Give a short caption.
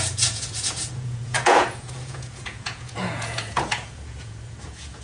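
Corded drill spinning a cylinder hone in the cast-iron bore of a Ford four-cylinder flathead block, running in several bursts with the fine-grit stones scraping the cylinder wall as the bore is finish-honed.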